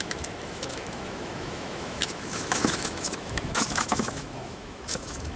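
Wind and sea surf on a rocky shore, with scattered light clicks and taps from a freshly caught fish being handled and put into a bucket, most of them bunched together between about two and four seconds in.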